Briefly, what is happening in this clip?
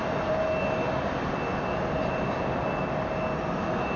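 Jet airliner engines running with a steady rushing noise.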